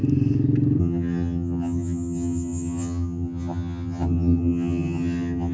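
A motor running steadily with a low, even hum, plus a few faint clicks and a brief high pulsing trill about two seconds in.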